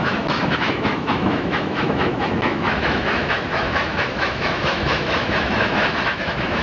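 Narrow-gauge steam locomotive working its train, its exhaust chuffing in a quick, even rhythm of about six beats a second, over the steady rumble of the cars' wheels on the rails.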